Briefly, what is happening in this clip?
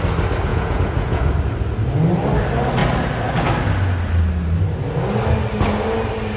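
Car engine revved several times in an echoing parking garage, its pitch sweeping up and falling back, with sharp cracks in between.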